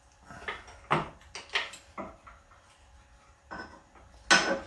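A scatter of short metal clinks and knocks from a wrench being fitted to the oil drain bolt of a Champion generator's engine, the loudest a brief rattle about four seconds in.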